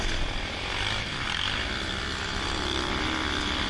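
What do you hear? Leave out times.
Dirt bike engine running while it is ridden over a rough trail, its pitch rising and falling with the throttle, with scattered knocks from the bumps.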